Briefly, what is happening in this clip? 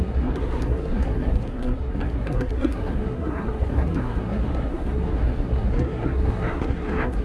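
Suzuki Jimny driving along a rutted, muddy track, heard from inside the cabin: a steady low engine and road rumble, with frequent small knocks and rattles as the vehicle rides over the ruts.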